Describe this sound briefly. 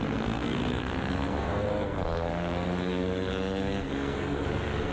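Yamaha WR155R's single-cylinder 155 cc engine under way, its pitch climbing and dropping back again and again as the rider accelerates and shifts through the gears.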